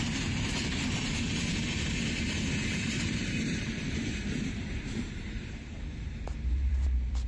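An express train's coaches rumble along the rails as the train moves away, the rolling noise fading slowly over about six seconds. Near the end a steady low rumble comes up.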